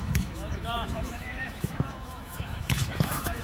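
A jokgu ball being kicked and bouncing during a rally: about six sharp thuds, the loudest near the end. A player's short call comes in between them.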